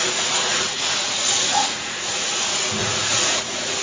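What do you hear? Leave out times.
Chalkboard eraser rubbing across a chalkboard, wiping off chalk writing in repeated strokes: a dry, hissing scrub.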